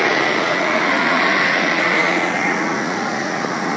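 Steady outdoor background noise, an even hiss with a faint high hum running through it and no distinct events.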